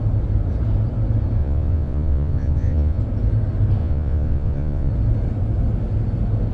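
Busy car-show crowd ambience: a steady low rumble with faint, indistinct voices.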